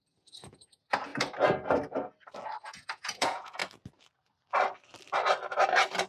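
Metal frame of an xTool conveyor feeder scraping and rattling as it is pushed and shifted into its slot in the laser cutter, in three bursts with clicks.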